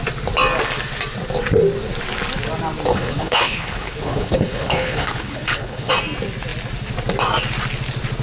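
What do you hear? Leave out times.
Hands squeezing and tossing sliced mushrooms in a large stainless-steel bowl: wet squelching and rustling, with irregular clicks as the bangles on the wrists knock the metal.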